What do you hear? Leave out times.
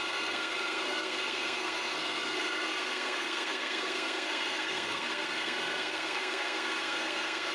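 Milling machine running steadily with its spindle turning a small cutter. It makes an even whine of several steady tones that doesn't change in speed.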